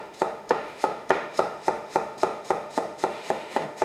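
A chef's knife slicing a fennel bulb thinly on a wooden chopping board: an even, steady rhythm of about four crisp cuts a second as each stroke goes through the bulb and taps the board.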